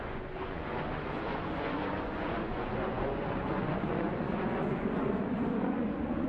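A formation of nine CT-114 Tutor jets flying past with their single turbojet engines running. The engine whine slides steadily lower in pitch over the last few seconds as the formation goes by.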